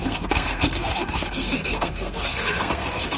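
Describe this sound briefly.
Small brush scrubbing a laptop motherboard's components with quick, continuous back-and-forth strokes. The board has just been sprayed with WD-40, and the scrubbing loosens rust and grime from the chip pins.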